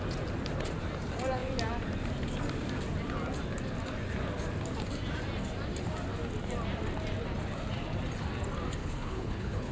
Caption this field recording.
Recorded at Plaza George Orwell in Barcelona, a square famous for its surveillance cameras. It seems a joke, but its real.